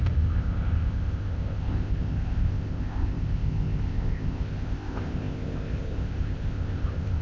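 Outdoor street-market ambience: a steady low rumble of nearby traffic with people talking in the background.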